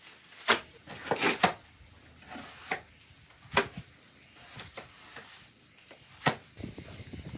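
Trowel throwing wet cement onto a mesh-reinforced wall and scraping the hand board: several sharp wet slaps and scrapes at irregular intervals. Near the end a fast, high-pitched rhythmic chirring begins.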